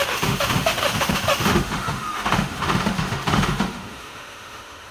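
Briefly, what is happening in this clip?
Cummins 24-valve inline-six turbodiesel running through a vertical exhaust stack shortly after a cold start, loud and dense.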